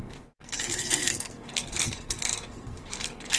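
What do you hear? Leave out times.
Small lead fishing-weight shot rattling and clinking as it is tipped from a round container into the compartments of a 3D-printed plastic base and pushed into place by hand. It comes in several short spells of clattering with brief pauses between.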